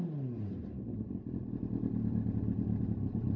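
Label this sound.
motorcycle exhaust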